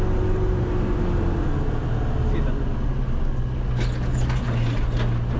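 Off-road SUV's engine pulling at low speed over a rocky trail, heard from inside the cabin, with a series of sharp knocks and rattles from about four seconds in.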